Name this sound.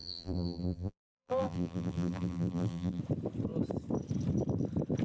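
voice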